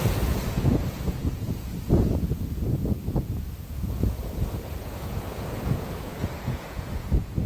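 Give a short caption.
Steady rushing noise of sea waves and wind, surging and easing in swells.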